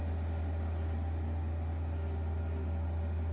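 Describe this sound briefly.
Komatsu D58E crawler bulldozer's diesel engine running steadily with a strong low hum while the dozer pushes topsoil with its blade.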